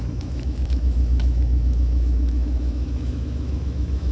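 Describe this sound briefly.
Steady low machinery rumble with a constant low hum underneath, swelling and easing a little but never stopping.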